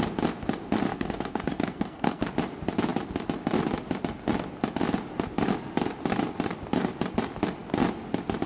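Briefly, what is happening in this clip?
Aerial firework shells bursting in a dense, unbroken barrage, many bangs and crackles overlapping with hardly a gap.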